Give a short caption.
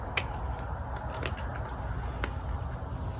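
Small scoop blade of a Schrade Old Timer carving knife cutting into a stick of wood: irregular short scrapes and clicks as it digs out a small hole, over a low steady hum.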